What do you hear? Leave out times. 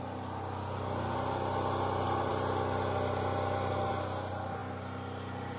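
Powermate PM4500E portable generator's single-cylinder gasoline engine running steadily at its governed speed, an even engine note with no change in pitch.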